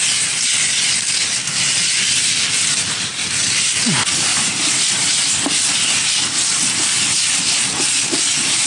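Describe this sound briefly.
Sausages and chopped meat sizzling in a metal frying pan over a wood campfire: a steady hiss with a few small pops from the fire.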